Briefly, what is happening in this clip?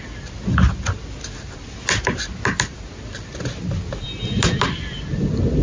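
Push-buttons on a TopCNC TC55H CNC controller's front panel clicking as they are pressed and released.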